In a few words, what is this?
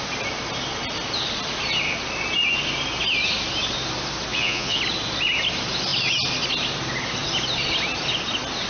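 bird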